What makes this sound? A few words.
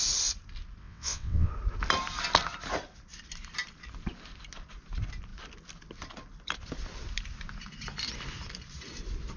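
spray can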